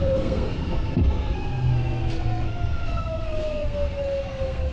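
Kintetsu 6400-series electric train heard from inside the car: the traction motors' whine falls steadily in pitch as the train slows, over the rumble of the wheels on the rails. A sharp knock sounds about a second in.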